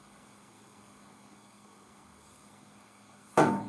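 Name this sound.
pool balls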